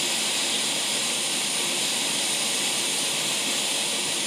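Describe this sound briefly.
Hot air rework station blowing a steady hiss onto a laptop motherboard MOSFET, heating its solder to lift the chip off.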